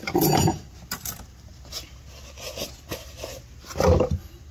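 Light clinks and rubbing from a metal depth-gauge tool being laid against a chainsaw chain on a wooden workbench, with one louder knock about four seconds in.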